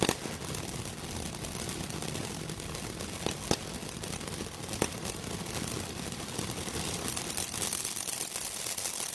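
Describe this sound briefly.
Ground firework fountain burning: a steady rushing hiss with dense crackling.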